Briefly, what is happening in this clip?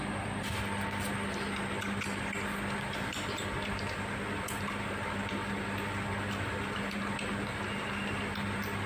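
Kitten suckling milk from a feeding bottle: faint, irregular small clicks and smacks from its mouth on the teat, over a steady low hum.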